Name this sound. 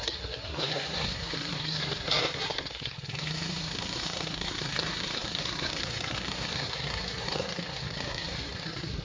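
engine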